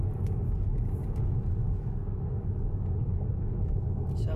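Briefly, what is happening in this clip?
Steady low rumble of a car's engine and tyres, heard from inside the cabin while driving along a road at speed, with a few faint clicks.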